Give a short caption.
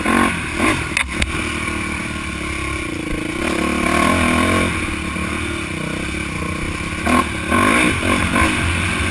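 Dirt bike engine running and revving up and down as it rides a bumpy dirt trail.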